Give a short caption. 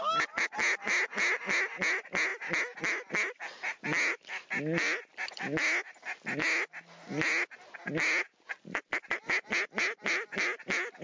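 Goose call blown by a hunter.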